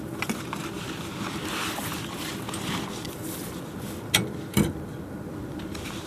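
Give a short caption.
Van driving: a steady low engine and road hum with a few small clicks and rattles.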